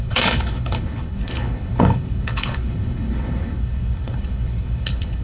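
Scattered light clicks and taps of small side charging handle parts being handled and set down on a work mat, with a few separate clicks and the strongest two about half a second and one and a half seconds in.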